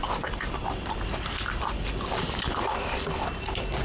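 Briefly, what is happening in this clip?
Close-miked eating of rice and fried fish by hand: chewing and biting, with the squish of fingers mixing rice, and many short sharp clicks and smacks, a few louder than the rest.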